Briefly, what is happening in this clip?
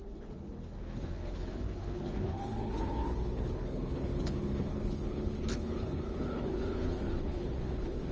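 Heard from inside a car driving on wet roads: a steady rumble of the engine and tyres.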